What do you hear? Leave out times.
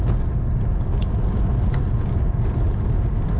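Steady low rumble of wind on the microphone and road noise while moving, with scattered light clicks and rattles.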